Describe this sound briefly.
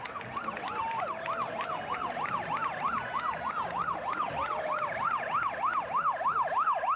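Emergency vehicle siren on a fast yelp.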